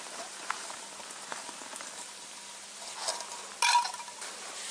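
Water heating in a small camp pot, faint bubbling and ticking as it nears the boil. About four seconds in there is one sharp clank with a brief ring, typical of metal cookware being handled.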